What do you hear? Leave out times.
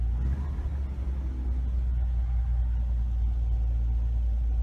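Starter cranking the 1949 Dodge B1C-116 pickup's 218 cubic-inch flathead straight-six in uneven bursts.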